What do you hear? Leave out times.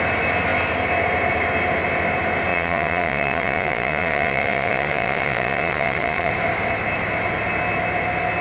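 WDG-4 diesel-electric locomotive's 16-cylinder two-stroke EMD engine running steadily with a high whine, slowly getting quieter as the locomotive eases away.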